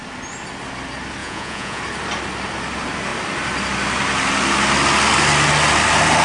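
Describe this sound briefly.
Intercity coach driving slowly past at close range.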